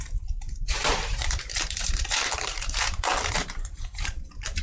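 A trading-card pack wrapper being torn open and crinkled by hand, with a few louder rips, then a quick run of small clicks and taps as the cards inside are handled.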